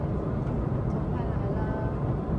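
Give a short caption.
Steady cabin noise of an airliner in flight: an even rush strongest in the low range.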